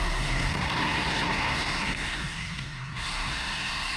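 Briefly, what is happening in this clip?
Saker mini battery-powered chainsaw with a 4-inch bar running in two bursts as it cuts through branches.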